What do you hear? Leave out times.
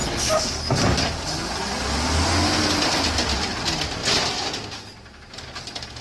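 Autocar WX garbage truck's natural-gas engine revving up and down several times to drive the hydraulics of its Amrep automated side-loader arm as it lifts and dumps carts, with sharp bangs and air-brake hisses in between.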